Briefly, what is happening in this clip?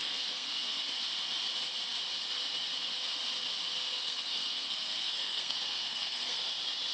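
Band sawmill running steadily with no cut being made, a constant even hiss.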